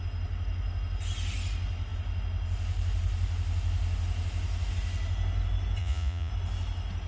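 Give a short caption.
Twin WDG-4D diesel locomotives' two-stroke engines running with a steady low throb as they pull a goods train away, growing louder as they come closer.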